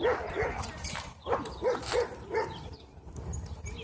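A dog whining in short repeated notes, about three a second, thinning out in the second half.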